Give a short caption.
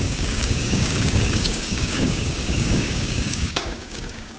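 Mountain bike riding down a dirt singletrack.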